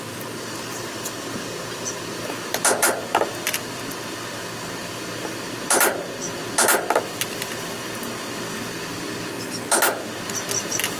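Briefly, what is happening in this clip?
Metal letter stamps being struck to re-punch letters into cased (dampened) bovine leather about 4 mm thick, re-stamping letters that came out crooked. About seven sharp knocks come singly and in quick pairs.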